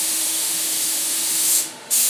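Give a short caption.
Gravity-feed paint spray gun hissing in repeated passes, the air cutting off briefly each time the trigger is released.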